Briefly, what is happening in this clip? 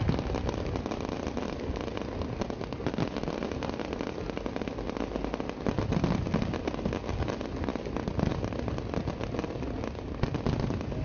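Fireworks display: a dense, continuous barrage of bangs and crackling from many aerial shells bursting at once, with deep booms swelling now and then.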